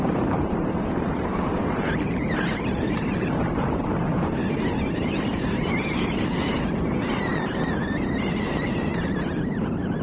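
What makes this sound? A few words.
wind noise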